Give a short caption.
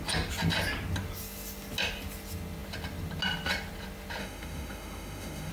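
An adjustable steel spanner clinking and scraping against the front hub-motor axle nut as it is set on the nut. There are a few sharp metallic clicks.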